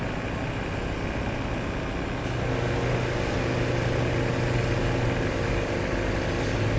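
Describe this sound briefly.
Fishing boat's engine running at low speed as the boat motors slowly in toward the dock.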